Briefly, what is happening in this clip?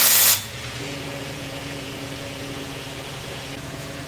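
Heavy metal torque converter and gearbox parts being handled and set in place: a series of sharp, irregular metal clinks and knocks.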